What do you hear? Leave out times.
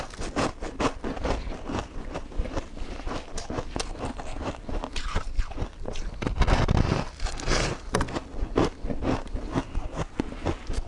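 Shaved ice packed into a block with rose-petal flakes, being bitten and chewed: a dense, continuous crackling crunch, with several louder bites spread through.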